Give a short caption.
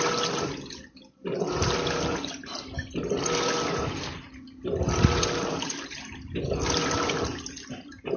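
Electrolux 15 kg top-loading washing machine agitating, in a steady rhythm of back-and-forth strokes, each a burst of motor hum and sloshing water. The basket is held locked, which agitates much better; left alone the basket spins loose during the wash, a fault that a new actuator did not cure.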